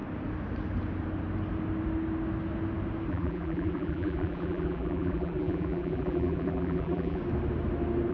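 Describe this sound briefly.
Steady low outdoor rumble.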